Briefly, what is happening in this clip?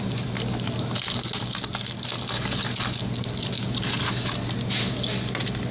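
Plastic blister pack being handled and pulled open by hand: a continuous run of irregular crinkling, crackling and clicking plastic, over a steady low hum.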